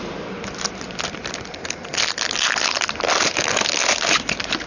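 Foil wrapper of a Bowman Chrome baseball card pack crinkling as it is torn open by hand. A few light rustles come first, then a dense crackle from about two seconds in that lasts about two and a half seconds.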